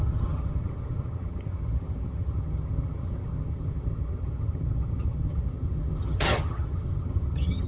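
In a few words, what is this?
car mirror impact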